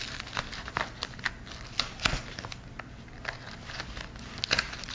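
A small Swiss Army knife blade slicing through a padded mailing envelope: irregular crinkling and crackling of the wrapper, with sharp little clicks as the blade snags and cuts.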